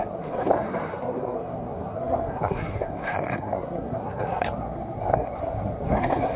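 Hooked mangrove jack splashing at the water surface as it is reeled in to the bank, with two short bursts of splashing, about halfway through and near the end, over a steady background of distant voices.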